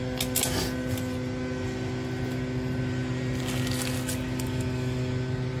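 A steady electrical hum with a few sharp small metal clicks about half a second in, as a screwdriver works the wire terminal screws on a garage door safety-beam sensor, and a brief scrape around four seconds in.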